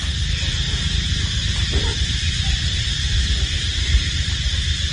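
Steady chirring of insects over a low rumble, with a brief knock about four seconds in; the sound cuts off suddenly near the end.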